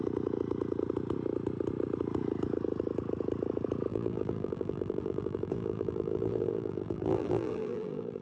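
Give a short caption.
Homelite Super XL-925 82cc two-stroke chainsaw engine, with its governor blocked off, running steadily without cutting.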